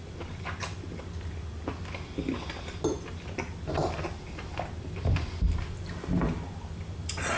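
Knife and fork clinking and scraping against a dinner plate while cutting food, with a few sharp clicks, the loudest about four seconds in, and some soft low thumps.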